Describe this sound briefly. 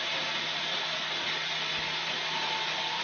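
Sawmill band saw cutting through a log as it is pushed along the blade: a steady, even hiss of cutting over the low hum of the running machine.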